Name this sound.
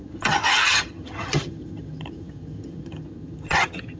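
pizza cutter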